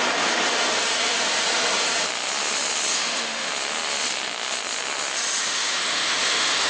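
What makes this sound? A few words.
cutting torch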